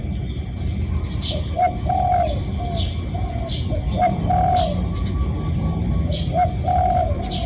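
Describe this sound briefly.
Spotted dove cooing.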